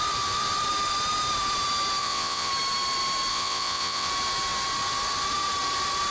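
FPV quadcopter's brushless motors and propellers whining steadily at a high pitch over a hiss of rushing air. The pitch dips slightly about one and a half seconds in.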